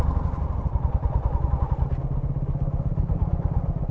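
A motor vehicle's engine running steadily, heard close by, with a rapid, even pulsing throughout.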